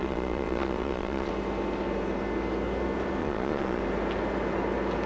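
Diesel engine of a mobile crane running steadily during a heavy lift, a constant drone with steady tones and no change in pitch.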